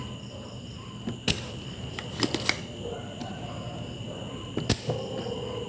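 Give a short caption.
Desoldering a relay from a circuit board.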